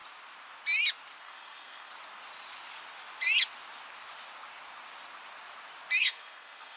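Red-mantled rosefinch calling: three short calls about two and a half seconds apart, each a quick run of falling notes, over a faint steady hiss.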